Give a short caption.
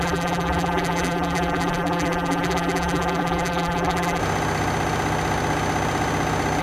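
Candy Grand'O Vita front-loading washing machine running its drain-and-spin programme: a steady motor hum and whine holding several tones at one unchanging pitch.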